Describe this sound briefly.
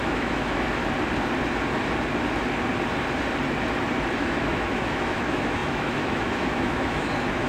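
Steady background noise: an even hum and hiss that holds unchanged, with no distinct events.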